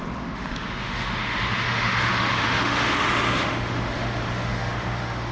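A vehicle passing: its engine and rushing noise swell to a peak about two and a half seconds in, then fade.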